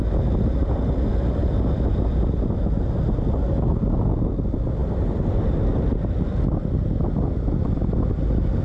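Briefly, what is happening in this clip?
Ural Gear Up sidecar motorcycle driving at speed, heard from under its chassis: steady engine and tyre-on-asphalt road noise.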